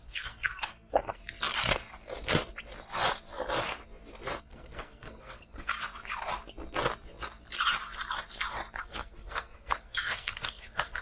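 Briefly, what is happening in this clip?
A person biting and chewing a porous, colored block of frozen ice close to a clip-on microphone: a continuous run of crisp, crackly crunches.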